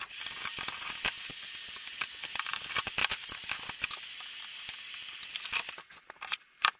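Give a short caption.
Irregular small clicks, taps and metallic clinks of a screwdriver and screws as a bench power supply's board is unscrewed and taken out of its metal case.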